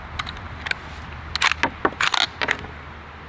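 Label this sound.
gun handling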